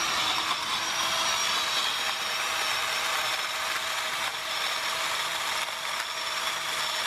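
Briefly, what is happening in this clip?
DeWalt cordless pole saw, a small chainsaw on a telescoping pole, running steadily as its chain cuts through the base of a Christmas tree trunk.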